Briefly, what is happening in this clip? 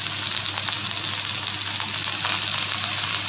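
Spice-coated okra frying in mustard oil on a hot tawa over low heat: a steady sizzle with scattered small crackles and pops.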